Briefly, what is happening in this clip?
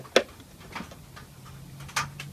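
Scattered light clicks and knocks of small screws being taken out and a speaker baffle being lifted out of a Bakelite radio cabinet, about a dozen at uneven intervals.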